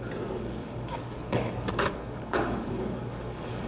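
A few light, sharp clicks and taps, the loudest about two and a half seconds in, from a small plastic container knocking against a plastic blender jar as pitted prunes are tipped in, over faint room hum.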